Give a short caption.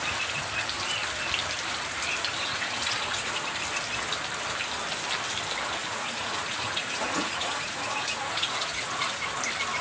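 Steady hiss of rain and running water, with faint short bird chirps now and then.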